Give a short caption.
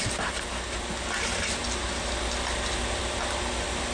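Small clicks and rattles of a clear plastic tackle box as a hand picks through lures and hooks in its compartments.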